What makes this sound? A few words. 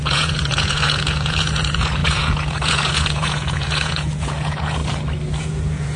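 escaping gas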